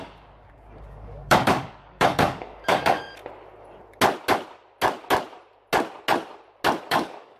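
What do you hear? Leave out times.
CZ Shadow 2 9mm pistol firing rapid strings of shots, mostly in quick pairs, with short pauses between the strings.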